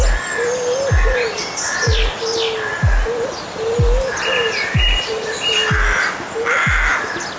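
Birds chirping over a steady, wavering low tone, with a deep thump that drops in pitch about once a second, like a slow pulsing beat.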